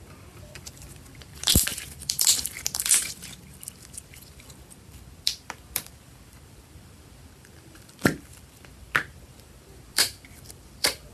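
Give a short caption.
Glossy slime and its small plastic tubs being handled: sticky crackles, squelches and clicks in scattered clusters.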